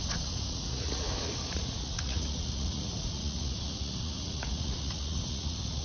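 Steady high-pitched chirring of insects, with a low rumble underneath and a few faint clicks.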